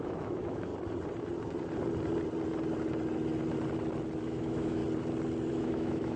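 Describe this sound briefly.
Honda CB750 Four chopper's air-cooled inline-four engine running on the road.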